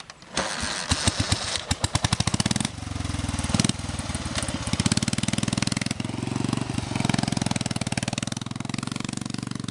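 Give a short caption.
Vintage BMW trials motorcycle kick-started.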